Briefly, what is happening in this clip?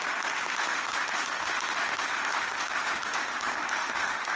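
Audience applauding: many hands clapping in a steady, dense patter that holds at an even level.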